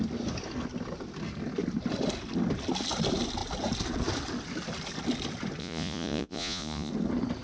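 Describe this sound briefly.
Wind and water noise aboard a small boat at sea, with wind buffeting the action camera's microphone in uneven gusts.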